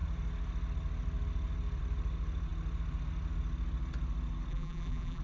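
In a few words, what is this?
boat engine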